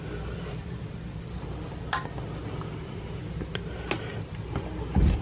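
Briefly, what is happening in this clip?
Sparse light clicks and taps of hard objects being handled.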